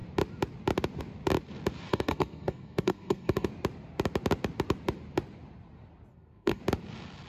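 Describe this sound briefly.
Fireworks display.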